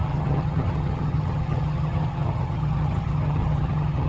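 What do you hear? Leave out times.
Triumph motorcycle engine running at a steady cruise, a constant low hum, with wind noise buffeting the chest-mounted microphone.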